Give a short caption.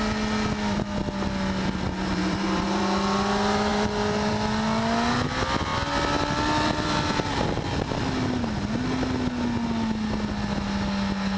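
Sport motorcycle engine running hard at track speed, heard from a camera mounted on the bike over a constant rush of noise.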